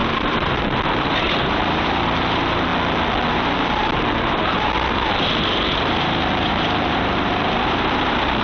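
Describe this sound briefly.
Go-kart engine running under driving, its pitch rising and falling repeatedly as the throttle is opened and eased through the track's corners. Loud throughout.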